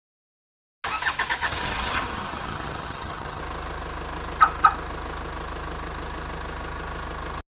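A car engine cranking over and catching, then running at a steady idle. Two short, sharp sounds come about four and a half seconds in, and the sound cuts off abruptly near the end.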